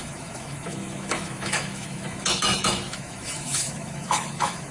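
A wooden spoon stirring squash in coconut milk, knocking against the sides of a stainless steel pan in a scattering of sharp clacks, loudest about halfway through, over a low steady hum.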